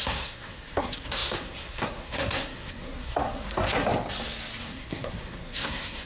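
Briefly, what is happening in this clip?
Irregular footsteps and shoe scuffs on a hard corridor floor, with several short hissing slides of shoe soles scraping along it.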